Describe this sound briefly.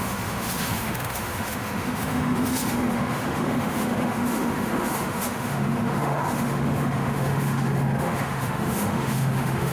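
Footsteps of a person and a dog walking over grass scattered with dry leaves.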